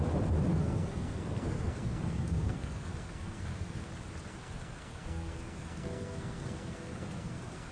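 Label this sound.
thunderstorm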